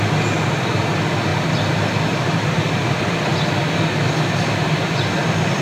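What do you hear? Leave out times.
Steady road noise of a car driving.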